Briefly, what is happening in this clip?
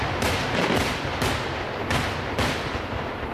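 Daytime fireworks barrage.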